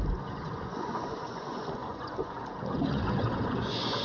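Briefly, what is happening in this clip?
Scuba regulator breathing underwater: four short hisses of breath through the regulator and low bubbly rumbles of exhaled air, over a steady wash of water noise.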